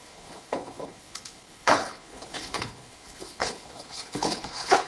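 Cardboard packaging being handled and pulled out of a box: irregular scraping and rustling, with a few sharper knocks.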